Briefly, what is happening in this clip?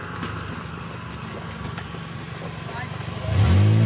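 A passenger car driving close past.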